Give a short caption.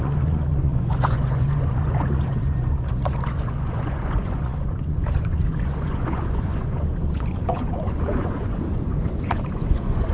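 Stand-up paddle strokes: the blade dipping and pulling through calm river water with small splashes and drips, at an irregular pace.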